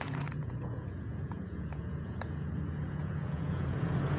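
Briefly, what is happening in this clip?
A few light clicks.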